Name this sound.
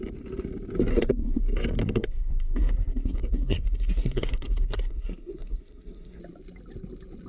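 underwater noise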